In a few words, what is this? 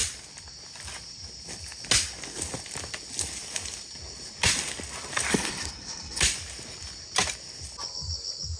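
knocks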